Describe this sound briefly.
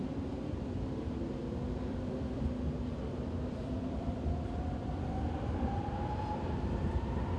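Vienna U-Bahn train at a station: a brief warning tone.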